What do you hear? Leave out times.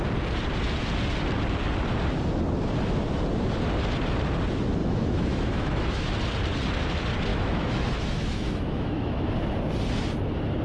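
Loud, steady rush of freefall wind over a skydiver's camera microphone.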